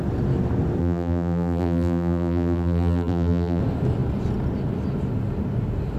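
Engine and road noise from inside a moving vehicle in city traffic: a steady low rumble.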